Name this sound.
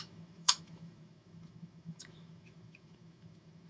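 hand taps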